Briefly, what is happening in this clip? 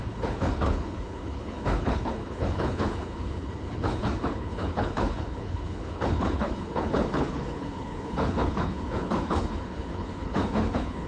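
Cabin ride noise of a Severn Lamb battery-electric pier train running along its track: a steady rumble of the wheels on the rails with frequent irregular clicks over the rail joints, and a faint steady high whine underneath.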